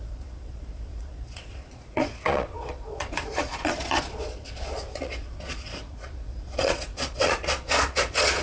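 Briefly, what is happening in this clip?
Scissors snipping through thin cardboard in three runs of quick cuts.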